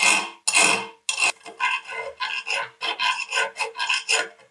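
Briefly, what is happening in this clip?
Round file rasping back and forth through the rusted iron loop head of an antique Husqvarna meat grinder's screw, clamped in a vise.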